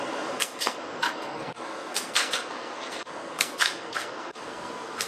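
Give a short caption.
Repeated slingshot shots from a natural-fork slingshot with flat rubber bands. Each is a sharp snap as the bands are released.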